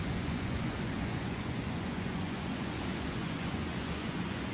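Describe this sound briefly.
Steady storm noise of wind and rough surf on a choppy sea, an even rushing hiss with no separate events.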